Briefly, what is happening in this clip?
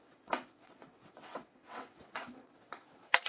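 A small kitchen knife cutting a ball of dough into pieces on a wooden tabletop.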